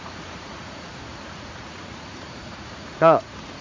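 Steady, even outdoor background hiss with no distinct events, ending about three seconds in when a man starts speaking again.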